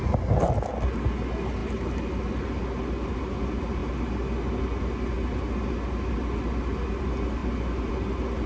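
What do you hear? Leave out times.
Car running with a steady low rumble.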